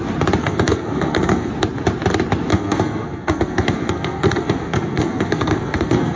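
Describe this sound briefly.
Aerial firework shells bursting into crackling gold stars.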